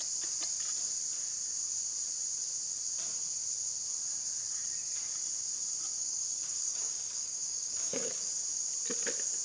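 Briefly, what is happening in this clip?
Steady high-pitched chorus of insects. Over it come a few light clinks and taps of bolts being fitted by hand into an engine's timing cover.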